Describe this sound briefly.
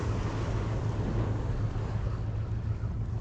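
Wind buffeting the microphone over surf washing against the rocks below, a steady rushing noise with a deep rumble.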